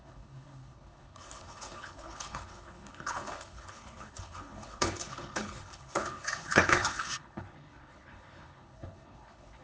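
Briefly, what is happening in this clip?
Utensil clinking and scraping against a pan as a thick red wine gravy is stirred.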